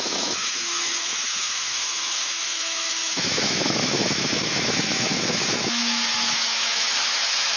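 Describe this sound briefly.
Angle grinder with a cup wire brush running against a rusty kukri blade, stripping the rust: a steady motor hum under the hiss of the spinning wire bristles.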